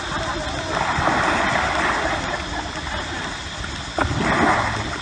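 Water splashing and sloshing as a bathing Asian elephant rolls and surfaces: two bursts of splashing, the second just after a sharp click near the end.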